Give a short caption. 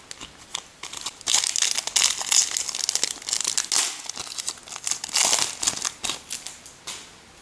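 Foil trading-card pack being torn open and its wrapper crinkled by hand.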